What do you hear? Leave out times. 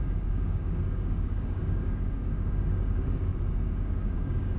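Motorboat's engine running steadily under way, a loud, even low drone heard inside the wheelhouse, with a thin steady whine above it.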